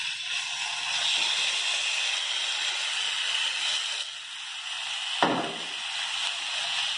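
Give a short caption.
Seasoned strips of beef sizzling in hot oil in a nonstick frying pan, a steady hiss.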